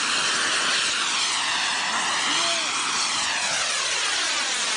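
Jet engine of a single-engine delta-wing fighter at high power as the aircraft climbs steeply away just above the ground. A loud, steady rushing roar whose tone sweeps slowly up and down as the jet moves.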